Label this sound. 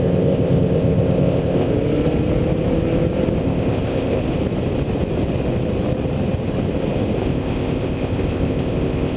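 car engine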